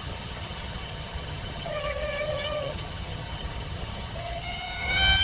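Kitten crunching dry kibble with faint clicks, then meowing twice: a short call about one and a half seconds in and a longer, louder one near the end.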